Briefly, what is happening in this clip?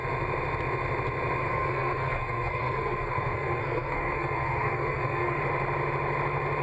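Motorcycle cruising at a steady highway speed on a wet road: a constant engine drone mixed with wind and road noise, unchanging throughout.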